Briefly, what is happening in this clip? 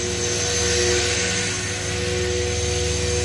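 Align T-Rex 500 electric RC helicopter flying: a steady whine from the motor and drive with rotor blade noise that swells and fades a few times as it moves about.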